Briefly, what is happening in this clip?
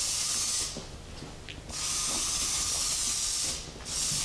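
Aerosol spray-paint can spraying in long hissing bursts.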